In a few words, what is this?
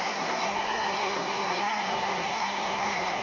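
router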